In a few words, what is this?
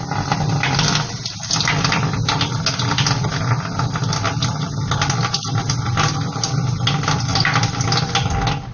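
water tap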